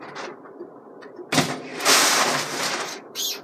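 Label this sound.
scraping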